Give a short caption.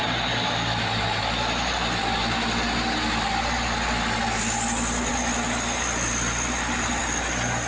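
Diesel engines of a farm tractor and a palm-fruit-laden Mitsubishi Canter truck working hard up a muddy hill.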